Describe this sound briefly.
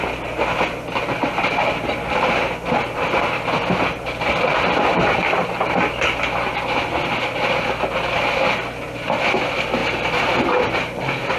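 Aluminium foil being crinkled and handled.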